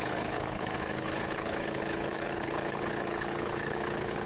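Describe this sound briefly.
Honda VTX 1300R V-twin running through Hard Krome K2 pipes fitted with Michael's Resonators baffles, pulling up through the gears.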